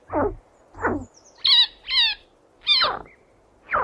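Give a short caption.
Chinchilla squeaking.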